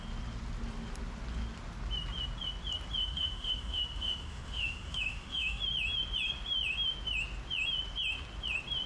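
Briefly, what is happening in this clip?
Steady rain falling on a backyard and a wet metal table, with the odd sharp drip.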